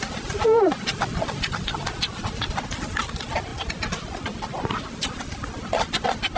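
Close-miked chewing and mouth sounds of someone eating pork ribs with rice: irregular wet clicks and smacks, with a short hummed vocal sound about a second in.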